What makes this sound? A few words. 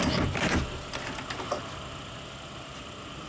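knocks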